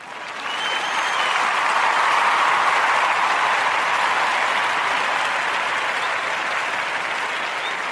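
Crowd applause, fading in over about a second and then holding steady.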